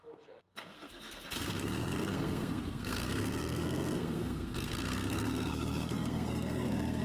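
Porsche 964's air-cooled flat-six starting about a second in, then running steadily at idle, heard from behind the car near its exhausts.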